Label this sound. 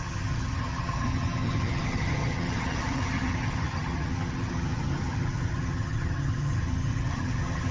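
diesel train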